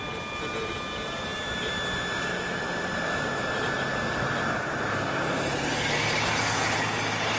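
A motor vehicle passing on the street: engine hum and tyre noise swell over several seconds, with the hum sliding lower in pitch, loudest near the end.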